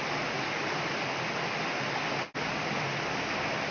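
Steady rush of flowing water tumbling through a concrete channel, with a brief dropout a little past halfway through.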